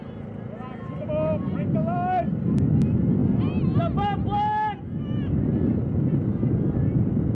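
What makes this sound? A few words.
shouting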